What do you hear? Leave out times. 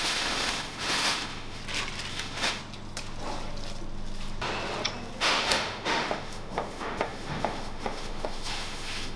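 Butcher's knife slicing beef on a plastic cutting board: many short taps and clicks of the blade against the board.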